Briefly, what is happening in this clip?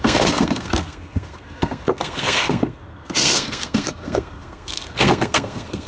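Cardboard shoe boxes being stomped and crushed underfoot: irregular bursts of crunching and crackling cardboard.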